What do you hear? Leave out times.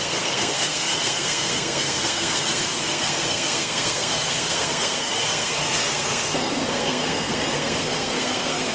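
Carrier jet aircraft engines running on the flight deck: a loud, steady roar with a high turbine whine over it. The sound changes abruptly a few times.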